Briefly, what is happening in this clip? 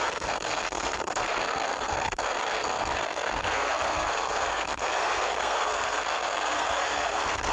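Wind rushing and buffeting over an action camera's built-in microphone while riding along a road, a steady crackling rush with a faint hum underneath. The camera has no external mic, so the wind swamps the recording.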